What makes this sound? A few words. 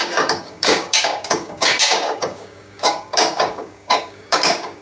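ratchet spanner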